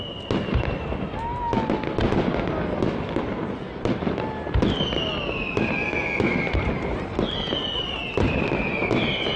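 Aerial fireworks going off: a steady run of sharp bangs and crackles, with four whistling shells from about four and a half seconds in, each whistle falling in pitch over about a second.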